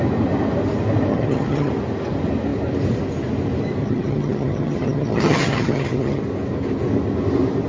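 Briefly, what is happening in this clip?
Passenger express train running along a station platform, heard from aboard at the coach side: a steady rumble of wheels on rail.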